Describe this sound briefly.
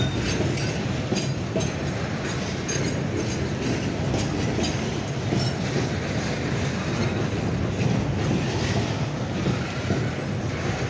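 Loaded log freight wagons rolling past steadily. Wheels clatter over the rail and give short, high-pitched squeals again and again.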